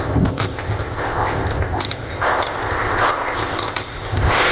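Small metal clicks and light scraping from gloved hands fitting the wastegate linkage on a K24 turbocharger, with a sharper knock about half a second in, over a steady background hiss and hum.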